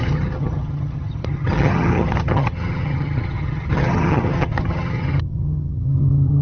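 Mansory G900's 4.0-litre twin-turbo V8 revved twice while standing still, each rev rising and falling back, then running steadily near the end.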